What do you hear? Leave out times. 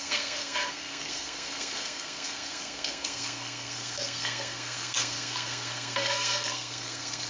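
A wire-mesh skimmer clinking and scraping against a pan of hot frying oil as deep-fried Yukon Gold potatoes are scooped out, with the oil sizzling.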